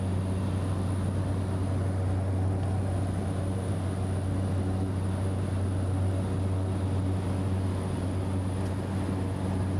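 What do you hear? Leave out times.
Cessna 208B Caravan's Pratt & Whitney PT6A turboprop engine and propeller in flight, heard inside the cabin: a steady, loud propeller drone with a thin, high turbine whine above it.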